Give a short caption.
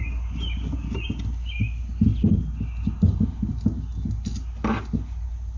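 Hand tools on a small carburetor: scattered light metal clicks and taps as the Phillips float-bowl screws are turned out and handled on the bench.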